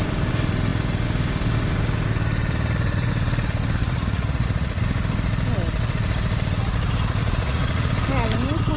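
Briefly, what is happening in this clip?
Motorcycle riding at road speed with engine and wind noise.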